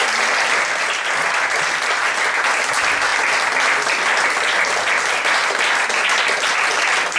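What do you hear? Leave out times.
Theatre audience applauding, the clapping of many hands starting suddenly and holding steady.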